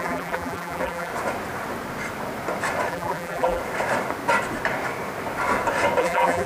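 Irregular clicks and taps of hands and feet on an aluminium ladder during a climb down, with rustling, the clicks growing more frequent about two seconds in.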